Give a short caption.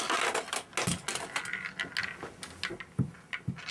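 A homemade Rube Goldberg chain reaction running: marbles, dominoes and small toy parts rolling, knocking and clattering along ramps and tracks. It comes in several bursts of rapid clicking and rattling, with short pauses between them.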